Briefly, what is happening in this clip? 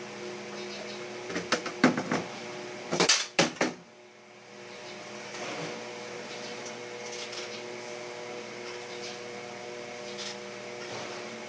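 A steady machine hum with several fixed tones.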